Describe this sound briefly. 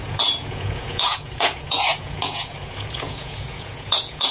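Spatula clinking and scraping against a wok as chicken pieces in sauce are stirred. It comes in quick, irregular strokes.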